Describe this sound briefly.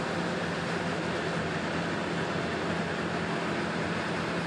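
Steady in-cabin noise of a car cruising at motorway speed: tyre roar and wind noise over a steady low engine hum.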